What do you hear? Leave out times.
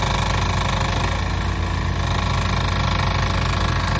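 One-ton mini excavator's engine running steadily while the machine works its tracks and boom over mounds of earth.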